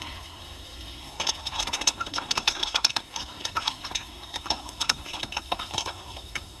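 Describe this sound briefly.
Lumps of coal clattering and clinking against metal as they are put into the small firebox of a steam canoe's boiler. The clicks and knocks are irregular.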